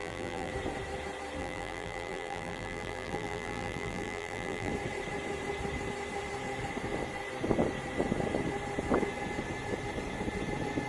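Twin Flipsky 6384 brushless belt-drive motors of a 12 V electric go-kart whining at a steady pitch while cruising, over tyre and road noise. A couple of brief louder clatters come about two-thirds of the way in.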